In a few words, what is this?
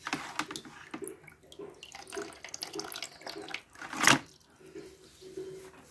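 dripping water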